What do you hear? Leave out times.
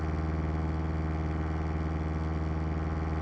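Steady drone of a light aircraft's engine and propeller in cruise, heard inside the cabin.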